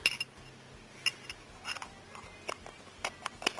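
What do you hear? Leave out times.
Sharp little clicks and taps of a screw-in Hoya HD UV filter being handled and fitted onto the front of a Canon 70-200mm lens.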